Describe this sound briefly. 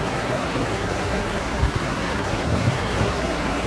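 Heavy typhoon rain pouring onto open pavement, a dense steady hiss. A few low thumps hit the microphone.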